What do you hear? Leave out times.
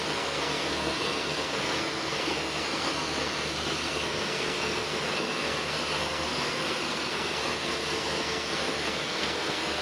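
Steady, loud mechanical din of a hall of nylon zipper coil-forming machines running together.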